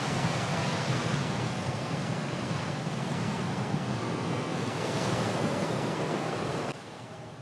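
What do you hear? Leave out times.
Ocean surf breaking on a reef: a steady, loud rush of whitewater with wind on the microphone.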